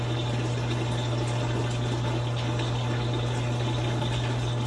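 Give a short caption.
LG Mega Capacity top-load washing machine filling with water on its bulky/bedding cycle, over a steady low hum.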